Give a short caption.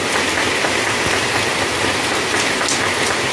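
Steady rain falling on plant leaves: an even hiss with many separate drop hits on top.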